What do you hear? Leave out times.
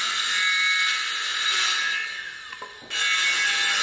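Makita circular saw cutting through 2x4 lumber.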